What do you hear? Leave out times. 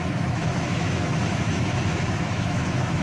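Steady hum of a kitchen extractor hood running over spice paste sizzling in oil in a wok. A few sharp clicks of a wooden spatula knocking against the pan while stirring.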